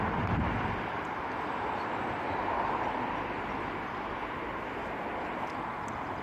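Steady outdoor rumble and hiss, with a sharp tick about half a second in as a putter strikes a golf ball on a practice putt.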